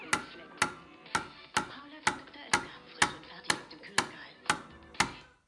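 A metal spoon tapping on a plastic pudding cup with a foil lid in a steady beat, about two taps a second. Near the end comes one louder, ringing metallic clink of the spoon.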